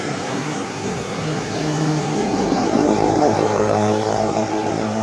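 A steady engine drone that swells somewhat past the middle, over the rush of a shallow stream flowing across rocks.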